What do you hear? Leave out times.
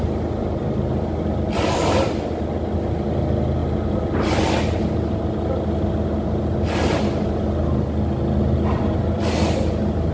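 Forklift engine running steadily.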